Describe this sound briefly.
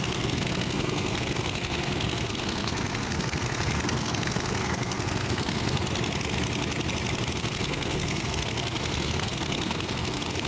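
Kobelco SK210HD crawler excavator's diesel engine running steadily while the hydraulics swing the boom and bucket.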